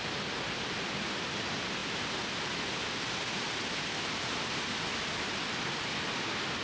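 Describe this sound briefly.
Waterfall rushing steadily down a rock gorge: a loud, even hiss of falling water.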